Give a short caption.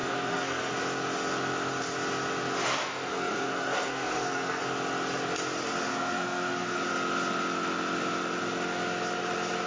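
Shop air tools at work: a pneumatic tool cutting at the spot-welded rear deck filler panel of a 1968 Camaro, fed by a running air compressor.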